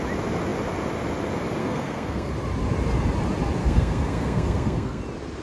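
Ocean surf breaking and washing up over flat wet sand, with wind buffeting the microphone. The wind rumble grows stronger in the middle.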